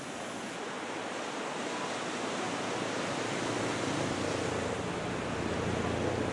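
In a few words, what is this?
ocean waves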